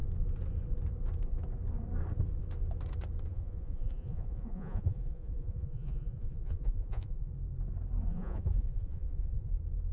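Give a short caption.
Car driving on a wet road: a steady low rumble of engine and tyres, with scattered short clicks and taps now and then.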